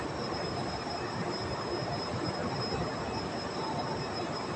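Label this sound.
drilling rig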